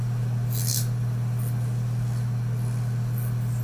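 Close-miked comb and scissors handling, with one brief hissy scrape about a second in and a few faint light flicks after it. A steady low electrical hum runs underneath.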